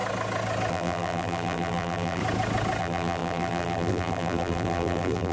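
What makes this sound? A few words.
diesel engine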